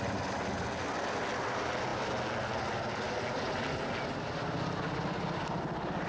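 Yellow RAF Westland Sea King search-and-rescue helicopter flying overhead, its five-bladed main rotor beating in a rapid, steady chop over the running turbine engines.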